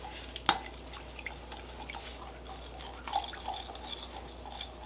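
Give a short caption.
Small clinks, taps and wet handling against a glass mixing bowl as okra pods are laid into a little men-tsuyu and turned by hand.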